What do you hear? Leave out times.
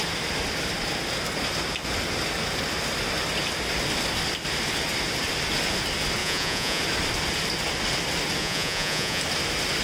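Heavy rain mixed with hail pouring down steadily: an even, dense hiss with a few sharper taps.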